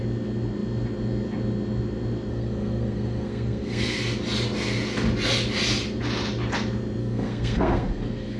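A run of six or seven short rustling swishes about four seconds in, then one sharp knock near the end, the loudest sound, over a steady low hum.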